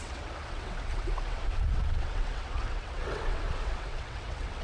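Flowing river water around the wader: a steady low rumble with a light wash of current, swelling briefly about one and a half seconds in.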